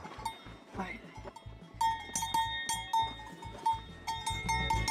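Bell on a young calf's collar clanking as the calf moves its head, a short ringing note each time. The clanks are sparse at first, then come quickly and steadily, three to four a second, from about two seconds in.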